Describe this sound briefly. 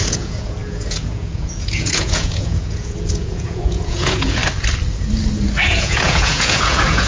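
Leaves rustling and snapping as a long-tailed macaque pulls leaves and eats them, with scattered sharp crackles.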